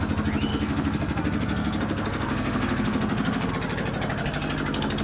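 An engine idling steadily with a rapid, even pulse and a low hum.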